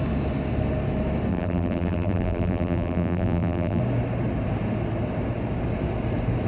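Road and engine noise inside a car cruising at about 80 km/h on smooth new asphalt: a steady low drone with a faint steady tone above it.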